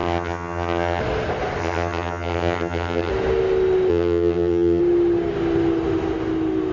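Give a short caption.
Keikyu Type 600 electric train running, its Mitsubishi GTO-VVVF inverter and traction motors whining over steady wheel and rail noise.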